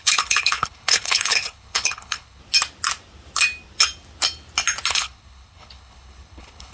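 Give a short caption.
Wooden toothpicks on gloved fingertips tapping a large empty glass beer stein.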